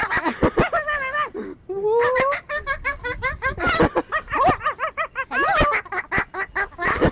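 Umbrella cockatoo babbling in a rapid, laugh-like chatter: a continuous run of short, wavering calls mixed with quick clicks, pausing briefly about one and a half seconds in.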